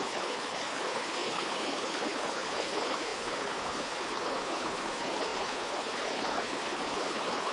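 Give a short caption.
The Upper Sacramento River rushing steadily through a rocky riffle, running high after rain.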